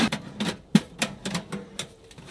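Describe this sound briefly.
A small sheet-metal camp wood stove being handled and set down, with irregular metal clanks and rattles.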